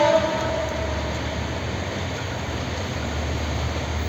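The horn of an approaching EMD GT42ACL diesel-electric locomotive cuts off in the first half-second, followed by the train's steady low rumble.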